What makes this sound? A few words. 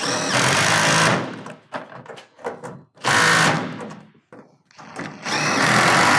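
power drill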